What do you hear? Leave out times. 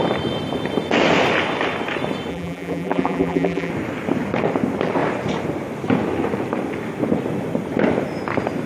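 Firecrackers and fireworks going off without pause: a dense, continuous crackle of many overlapping bangs.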